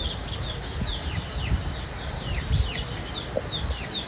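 Small birds chirping, a steady run of short calls that fall in pitch, about three a second. Underneath is a low rumble with a few dull thumps on the microphone.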